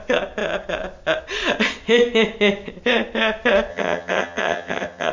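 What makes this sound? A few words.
laughter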